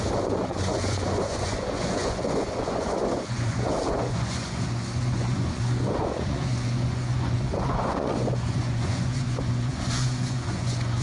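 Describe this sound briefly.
Wind buffeting the microphone and water rushing past a moving boat, over the steady low hum of an outboard engine.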